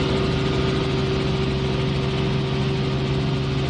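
Helicopter in flight, heard from inside the cabin: a steady engine and rotor drone with a fast, even low throb, unchanging throughout.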